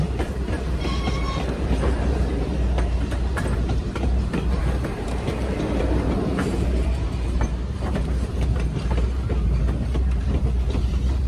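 Train of passenger coaches rolling past close by: wheels clicking over rail joints over a steady rumble. A brief high-pitched tone sounds about a second in.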